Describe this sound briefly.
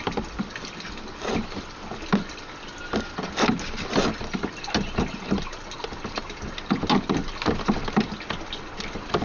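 Handling noises of a flexible clear plastic hose being worked onto a plastic UV filter's spigot, with irregular knocks and rubbing of plastic on plastic and a hose clamp and screwdriver being handled.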